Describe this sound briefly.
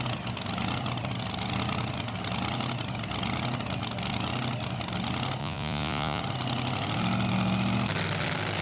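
Pulling truck's engine idling with a steady note while hooked to the sled.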